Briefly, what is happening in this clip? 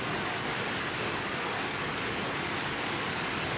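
Steady rushing of the Niagara River's whitewater below and above the falls.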